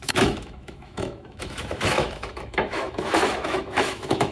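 Seal on a foil-covered cardboard gift box being peeled off and the box flap opened: a series of crinkles, scrapes and sharp knocks of cardboard being handled.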